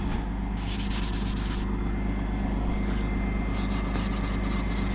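Frost and ice being scraped off a van window in short runs of rapid scraping strokes, over the steady hum of the van's idling engine.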